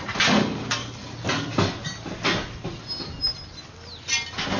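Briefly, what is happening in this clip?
Steel scaffolding frames and poles clanking and scraping against each other as they are handled, with a string of sharp metal knocks, some of which ring on.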